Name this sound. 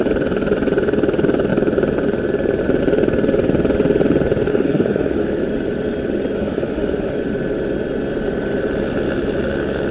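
engine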